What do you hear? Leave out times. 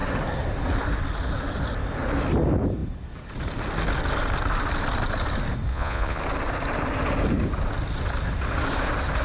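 Downhill mountain bike ridden fast over a rough, damp dirt trail: a steady rush of knobby tyres on dirt and gravel, rattling bike, and wind buffeting the camera microphone.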